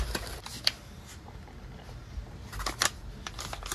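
Handling of a white plastic packaging bag: a few light clicks and rustles as it is picked up and moved on a tabletop, with a small cluster of taps about three seconds in.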